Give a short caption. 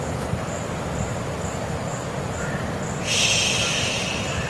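Outdoor ambience.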